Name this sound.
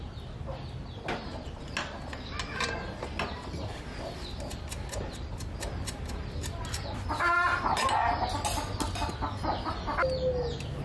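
bird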